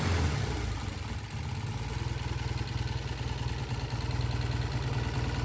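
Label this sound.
motorcycle engine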